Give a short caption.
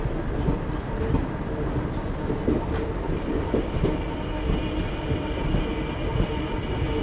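Indian Railways passenger coaches rolling past at close range: a steady rumble, with frequent clacks from the wheels running over rail joints.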